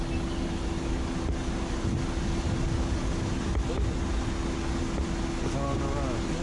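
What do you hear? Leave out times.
Car running slowly along a road, a steady low hum and rumble with wind buffeting the microphone.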